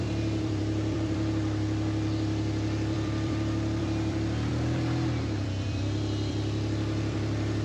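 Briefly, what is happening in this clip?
Toyota Land Cruiser engine running at steady, held revs.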